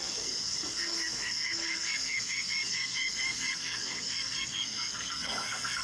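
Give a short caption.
Rainforest ambience from a film soundtrack, played through a phone's speaker: insects buzz steadily while a bird gives long runs of rapid, repeated calls.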